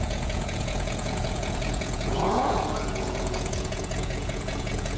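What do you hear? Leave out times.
Muscle car V8 engines idling with a steady low rumble.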